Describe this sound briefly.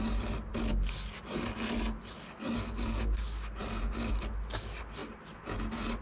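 Cold Steel Pocket Bushman folding knife carving wood in repeated, irregular scraping strokes.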